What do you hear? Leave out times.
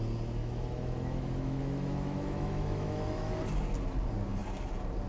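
Vehicle engine accelerating.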